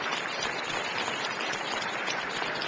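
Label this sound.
applause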